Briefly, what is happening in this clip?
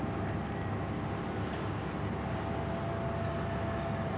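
Steady machinery drone on a menhaden purse-seine boat: a constant low hum with a thin, steady whine over it, and a couple of faint clicks.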